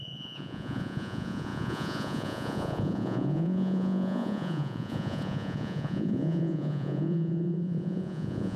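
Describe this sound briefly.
Rear-wheel-drive rally car engines being driven hard on a stage, the revs climbing and dropping over and over with throttle and gear changes.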